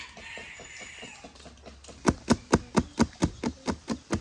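A wire whisk beating a cream mixture in a plastic bowl: sharp, evenly spaced clicks, about four to five a second, starting about two seconds in. Before that, fainter quick ticking from a dog eating out of a bowl.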